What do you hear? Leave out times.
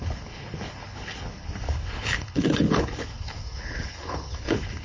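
Footsteps on grass, concrete and brick pavers as someone walks around a house yard, over a low uneven rumble.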